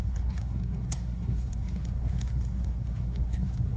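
Small plastic parts bag rustling and crinkling as it is handled and opened, with scattered light clicks of the small plastic parts inside, over a loud, steady low hum.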